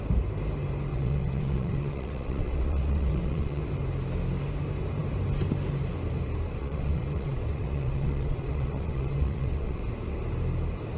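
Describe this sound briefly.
Dacia Duster's engine running under load as the car drives over a rough dirt trail, with a steady rumble whose pitch rises and falls with the revs.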